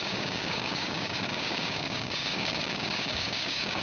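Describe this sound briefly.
Ground fountain of a fireworks battery spraying silver sparks with a steady hiss.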